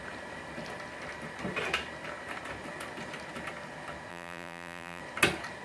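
Handling noise from the plastic dish reflector of a Ubiquiti LiteBeam AC Gen2 antenna being assembled: soft knocks and rubbing about one and a half seconds in, then one sharp click about five seconds in, over a faint steady hum.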